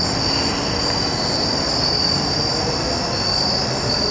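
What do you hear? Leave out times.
Steady evening chorus of crickets, a high-pitched trill that pulses evenly throughout, over faint low background noise.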